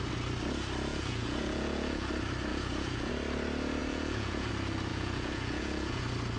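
2024 Husqvarna FE450's single-cylinder four-stroke engine running hard, its revs rising and falling as the bike is ridden.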